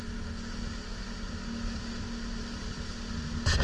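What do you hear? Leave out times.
Motorboat engine running steadily under way, a constant hum over rumble and hiss.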